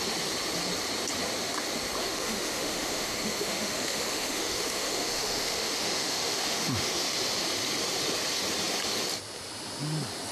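Steady rushing of a nearby stream, with a few faint clicks over it. The rushing cuts off suddenly just before the end.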